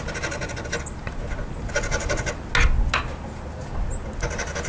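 Rapid scraping strokes rubbing the coating off a scratch-off lottery ticket, in short spells with brief pauses, with two sharp ticks about three seconds in.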